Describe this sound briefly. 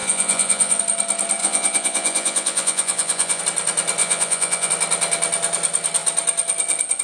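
Grizzly G0695 vertical milling machine running, a rapid, even mechanical pulsing over a steady high whine.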